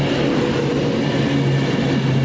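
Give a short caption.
Passenger train running through the station.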